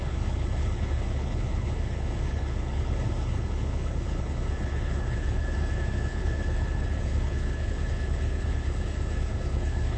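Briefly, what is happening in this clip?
Helicopter in flight heard from inside the cabin: a loud, steady low rumble from the rotor and engine, with thin steady whining tones above it.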